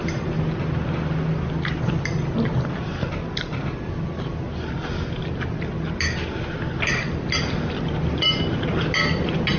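Cutlery clinking and tapping against a dish while eating: scattered sharp clicks, sparse at first and coming in a quick cluster over the last few seconds, each with a short ring.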